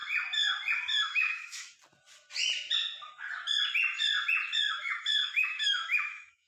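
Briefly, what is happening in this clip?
Cockatiel singing.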